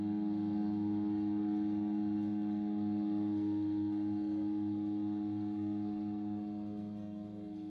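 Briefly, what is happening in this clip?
Live doom metal band's distorted electric guitars and bass holding a loud droning chord.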